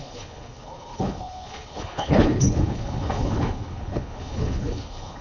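Sliding passenger doors of a Tokyo Metro 7000 series subway car opening at a station stop. There is a click about a second in, then the loudest part, the doors running open, a little after two seconds, lasting about a second and a half.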